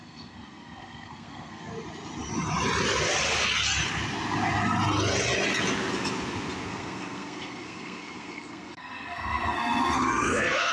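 Road traffic passing close by on a highway, each vehicle's tyre and engine noise swelling and fading away: two passes in quick succession about three and five seconds in, the second a heavy goods lorry, then another vehicle passes near the end.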